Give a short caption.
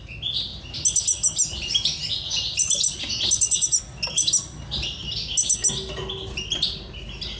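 Small caged finches chirping and twittering.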